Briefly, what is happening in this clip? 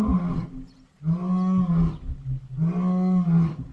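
A lion roaring.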